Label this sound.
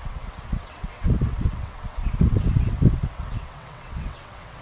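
crocheting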